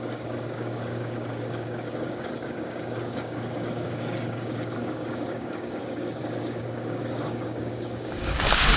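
A small electric motor humming steadily, one low pitch with fainter overtones. Near the end the sound cuts to louder footsteps crunching on gravel.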